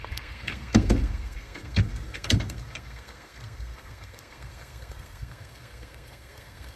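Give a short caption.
Rain with wind buffeting the microphone: a steady low rumble and hiss.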